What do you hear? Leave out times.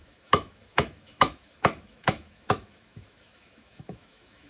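Small hand axe chopping a wooden cup blank.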